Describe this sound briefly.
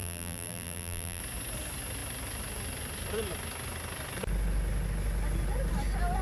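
Safari vehicle's engine running while it travels a forest dirt track.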